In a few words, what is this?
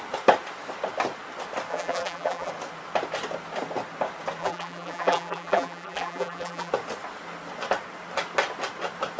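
fleshing knife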